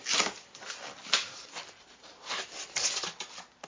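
Cardboard box flaps being handled and folded open: several bursts of cardboard scraping and rustling, with a sharp tap just over a second in.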